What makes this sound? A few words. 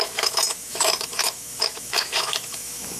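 metal tools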